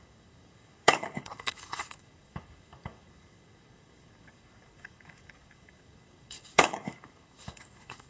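Two loud pistol shots about six seconds apart, each followed by a short run of fainter cracks and echoes off the range berms.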